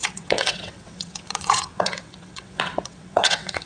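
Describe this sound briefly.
Wooden spatula scraping and tapping against a plastic mixing bowl as cream mixture and chocolate chips are scraped into an ice cream ball's metal chamber: short, irregular scrapes and knocks, about a dozen in all.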